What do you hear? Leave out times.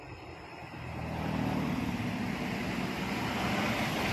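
A vehicle passing close by.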